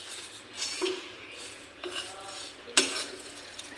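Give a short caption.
Steel spoon stirring and scraping vermicelli frying in ghee in a black kadhai.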